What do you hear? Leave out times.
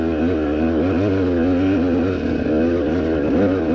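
Off-road vehicle engine running under load on a rocky trail, its revs rising and falling constantly as the throttle is worked.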